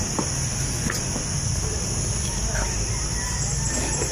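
Steady high-pitched drone of insects, with a few soft, irregular footsteps on concrete steps.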